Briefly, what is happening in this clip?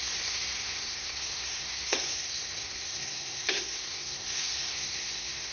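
Chopped tomatoes, onions and green chillies sizzling in oil in a wide iron pan while they cook down. A metal spatula stirs them, scraping and clicking against the pan now and then.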